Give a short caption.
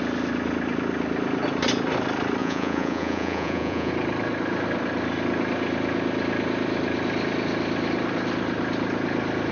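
Kubota compact tractor's diesel engine running steadily.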